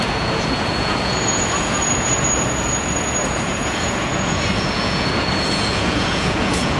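Steady city traffic rush with a high-pitched squeal that sets in about a second in and shifts in pitch, returning near the end.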